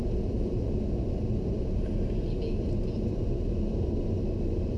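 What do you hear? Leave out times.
Steady low rumble of a car cruising at motorway speed, heard from inside the cabin: road and engine noise.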